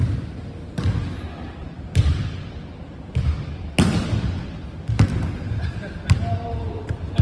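Basketballs bouncing on a hardwood gym floor: single sharp thuds at uneven intervals, about one a second, each echoing in the large hall.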